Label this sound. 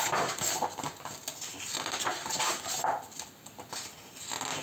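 book pages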